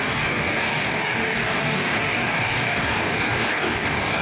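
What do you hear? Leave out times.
Rain falling steadily on the river, a constant even hiss that does not let up.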